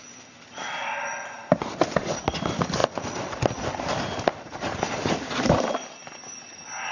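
Metal clicks and knocks from the links of a Leatherman Tread bracelet multi-tool being handled, thickest from about one and a half to five and a half seconds in, with a short scraping sound about half a second in and again near the end.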